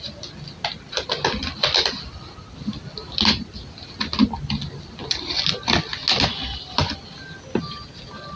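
Irregular clicking and crinkling of a rubber balloon and a plastic bottle being handled as the balloon's neck is stretched over the bottle mouth, with the sharpest click about three seconds in.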